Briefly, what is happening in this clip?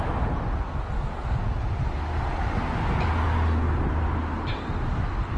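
Road traffic noise with a steady low rumble and wind on the microphone while riding.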